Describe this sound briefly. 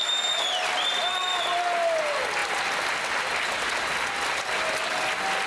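Concert hall audience applauding steadily.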